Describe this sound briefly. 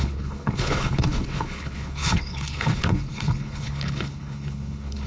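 Plastic water bottle being set upside down into a plastic drink-holder cage: scattered clicks and knocks as it is handled and seated, over a steady low hum.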